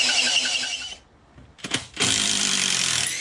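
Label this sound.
power drill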